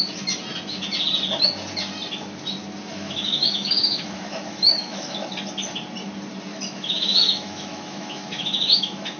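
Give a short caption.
Motor of a bird seed and husk separator humming steadily.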